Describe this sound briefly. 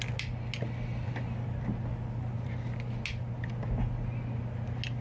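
Scattered sharp clicks of a metal butane lighter being worked by hand as its flame-height adjuster is turned up and down, over a steady low hum. No gas hisses out: the valve pin inside is stuck.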